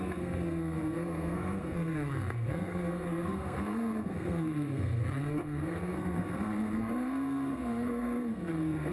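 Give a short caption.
Four-cylinder engine of a VW Golf Mk1 16V race car heard from inside the cabin, revving hard and dropping again and again as the car accelerates, shifts and lifts through a slalom course.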